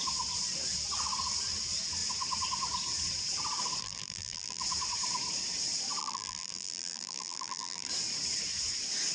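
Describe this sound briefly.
Taiwan barbet calling steadily.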